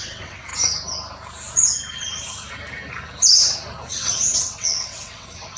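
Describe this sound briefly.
Small birds chirping.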